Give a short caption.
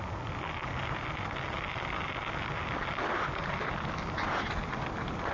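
Bicycle tyres rolling along an ice-glazed, frosted paved path.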